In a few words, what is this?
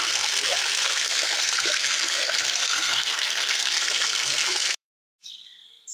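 stream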